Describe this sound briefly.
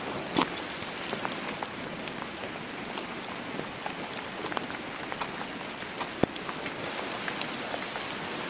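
Steady rain falling.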